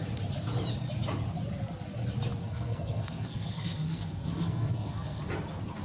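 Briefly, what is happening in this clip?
Birds chirping and twittering in repeated short calls, over a steady low background hum, with a few faint clicks.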